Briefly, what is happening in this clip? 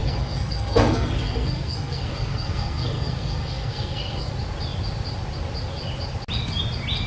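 Forest ambience: an insect trilling steadily in rapid, even pulses.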